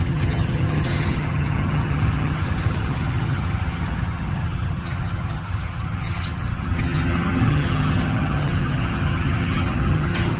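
A motor engine runs steadily, growing louder and fuller from about six and a half seconds in, with scattered crackles of dry fallen leaves.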